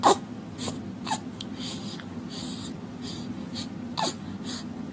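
A three-week-old baby's faint, brief vocal sounds: three small grunts or coos, one near the start, one about a second in and one about four seconds in, with quiet breathing between.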